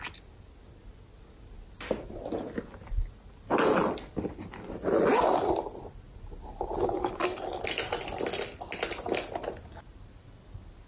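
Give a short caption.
Hands kneading and stretching sticky slime loaded with glitter and beads in a glass dish: wet, sticky clicks and crackles as it is pressed and pulled apart, irregular and close together.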